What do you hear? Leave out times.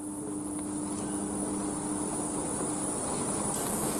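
Electric trains at a station platform.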